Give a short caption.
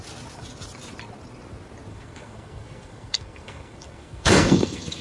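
Rifle fire.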